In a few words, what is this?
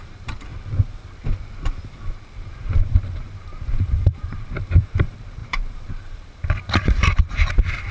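microphone buffeting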